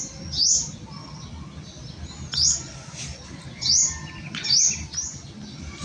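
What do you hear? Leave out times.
A small bird chirping in the background: about six short, high chirps at irregular intervals.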